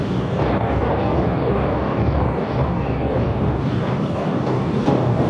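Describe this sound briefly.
Steady rumble of a moving public-transit vehicle heard from inside the passenger cabin.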